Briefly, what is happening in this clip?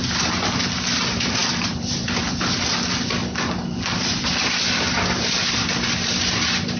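Thin Bible pages rustling and being flipped as several people leaf through their Bibles, with small scattered taps and crinkles over a faint steady hum.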